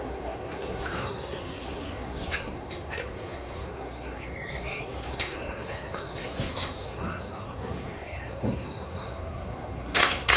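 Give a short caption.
Camera shutter clicking a few times, mostly in quick pairs, over a quiet outdoor background with faint bird chirps.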